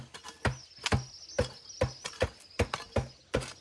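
Repeated hollow knocks, about ten of them at a little over two a second, each with a brief ring after the strike.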